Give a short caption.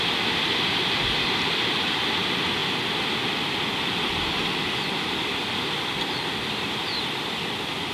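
Steady outdoor ambience at a watering hole.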